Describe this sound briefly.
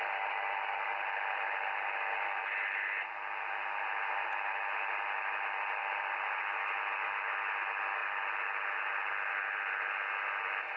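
Icom IC-725 HF transceiver's speaker giving out steady receiver hiss with no signal, in LSB mode. The hiss steps up and down in level a few times as the receiver is stepped from band to band a megahertz at a time.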